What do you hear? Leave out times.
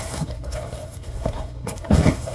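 Comic books being handled and lifted out of a cardboard box: paper and plastic rustling with a few soft knocks.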